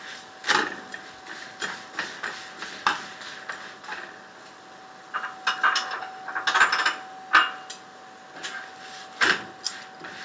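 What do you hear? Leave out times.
Paratha frying in ghee on a flat tawa, with a steady sizzle under a faint steady tone. Repeated sharp clicks and scrapes of metal tongs on the griddle as the paratha is turned and pressed.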